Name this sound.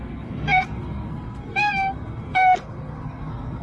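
cat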